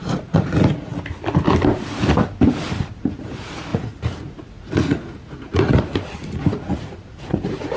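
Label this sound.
cardboard box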